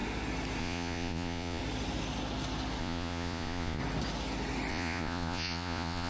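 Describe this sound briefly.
Combine harvester's diesel engine and machinery running steadily while it unloads compressed wheat straw from its straw hopper.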